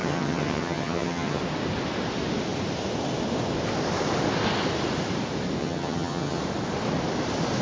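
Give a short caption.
Ocean surf breaking on a sandy beach: a continuous wash of waves that swells and eases.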